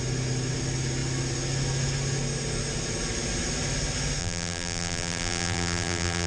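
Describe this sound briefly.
Supercharged 5.7 Hemi V8 heard from inside the pickup's cab, running at light throttle and low speed while still cold.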